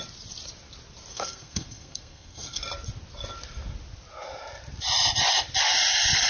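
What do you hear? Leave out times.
Stainless steel camping pot lifted off a campfire with a few light metal clinks.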